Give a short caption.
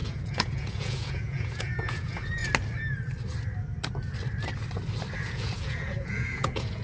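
Taro stalks being cut and snapped by hand with a small blade: a string of sharp clicks and snaps.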